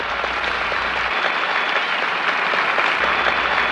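A large crowd applauding steadily after a line of President Kennedy's 1962 Rice University moon speech, heard on the archival recording.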